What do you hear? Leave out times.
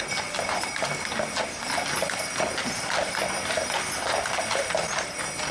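Horse hoofbeats clip-clopping on hard ground, a continuous run of hoof strikes.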